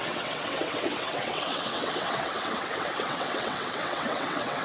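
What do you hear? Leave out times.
Steady rush of a river cascading over rocks in a small waterfall, an even, unbroken splashing roar of water.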